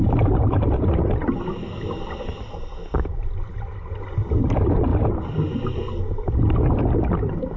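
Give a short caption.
Scuba diver breathing through a regulator underwater.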